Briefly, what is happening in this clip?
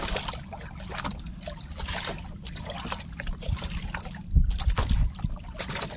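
Sea water sloshing and splashing against a small fishing boat in irregular bursts, over a steady low rumble.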